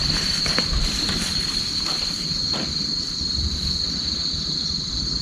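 Steady, high-pitched chirring of an outdoor insect chorus, with a couple of faint rustles in the grass.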